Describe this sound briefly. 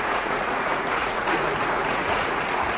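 Applause: a steady, dense patter of many hands clapping.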